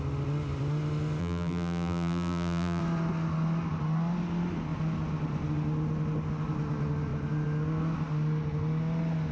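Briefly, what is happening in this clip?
Polaris Pro RMK 800 snowmobile's two-stroke twin engine running under way, heard from the rider's seat.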